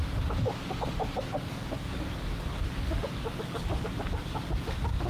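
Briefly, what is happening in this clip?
Chickens clucking, a busy run of short quick clucks from several birds.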